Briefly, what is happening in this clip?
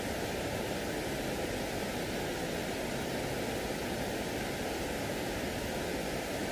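Steady, unchanging white-noise-style hiss of a sleep noise track.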